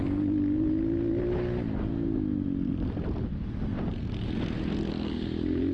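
Apollo RXF 150 pit bike's single-cylinder four-stroke engine running under load while riding. The revs climb over the first couple of seconds, drop off and waver in the middle, and climb again near the end.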